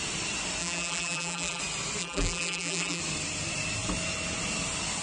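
Steady whirring machine noise with faint steady tones in it, plus a couple of faint knocks about two and three and a half seconds in.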